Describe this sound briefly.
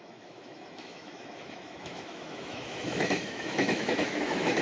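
A Meitetsu electric train approaching on the Nagoya Main Line.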